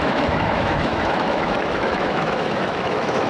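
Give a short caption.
Accucraft live-steam model of a Pennsylvania T1 locomotive running along garden railway track.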